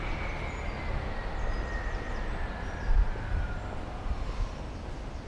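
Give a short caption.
A passing vehicle fading away.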